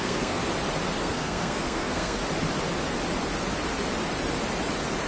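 Steady rush of the Palovit waterfall, a 15 m high fall with a very heavy flow: an even, unbroken roar of falling water.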